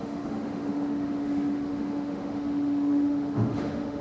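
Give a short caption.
Rome Metro Line C train at a platform with platform screen doors, giving a steady electrical hum.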